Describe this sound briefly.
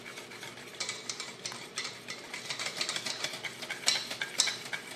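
Wire whisk beating thick gram-flour batter in a steel bowl: rapid clicks and taps of the wires against the bowl in irregular spells, with wet stirring between. A faint steady hum runs underneath.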